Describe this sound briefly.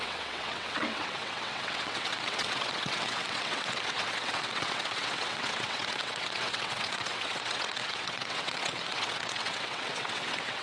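Steady rain falling on a surface.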